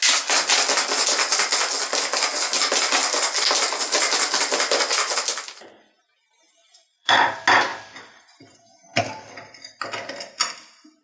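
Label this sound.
glass jar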